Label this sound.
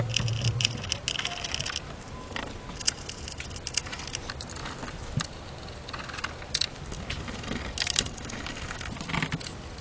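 hand work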